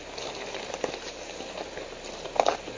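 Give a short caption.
Mitsubishi Pinin's tyres crawling slowly over loose stones and dirt: scattered knocks and crunches of rock under the tread.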